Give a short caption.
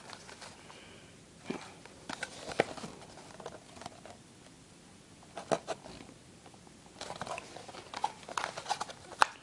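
Small cardboard model box and plastic packaging being handled and opened: irregular rustling and crinkling with sharp clicks, in bursts with short pauses.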